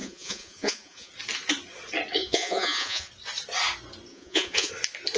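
Voices making sounds without clear words, with a few short sharp clicks in the second half.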